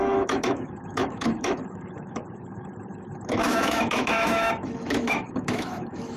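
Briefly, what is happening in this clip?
Canon PIXMA iP2770 inkjet printer running a nozzle-check test print: a few clicks.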